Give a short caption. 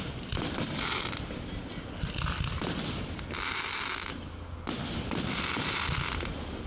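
Fireworks display: aerial shells bursting in quick succession, many sharp bangs.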